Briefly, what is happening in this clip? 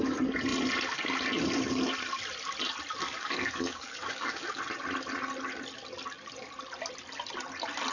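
A toilet flushing.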